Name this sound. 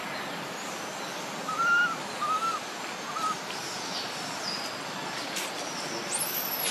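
baby monkey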